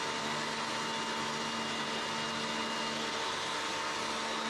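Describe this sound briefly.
Pressure washer running steadily, a constant motor-and-pump hum with the hiss of its water jet as the lance sprays a steel roof.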